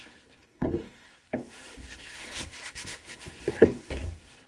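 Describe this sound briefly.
Freshly glued wooden assembly being turned and set down on a wooden workbench: several separate knocks of wood on wood.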